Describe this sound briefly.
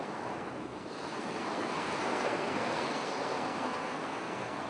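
Sea waves breaking and washing up a sandy beach.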